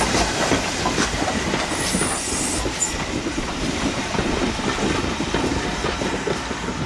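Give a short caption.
Steam-hauled passenger coaches rolling past close by, their wheels clicking and knocking over rail joints and points.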